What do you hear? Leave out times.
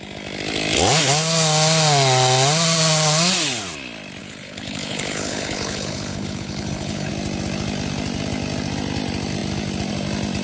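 Stihl MS500i two-stroke chainsaw cutting into a tree.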